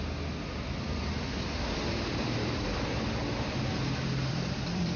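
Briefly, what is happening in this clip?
Steady low rumble of an unseen motor.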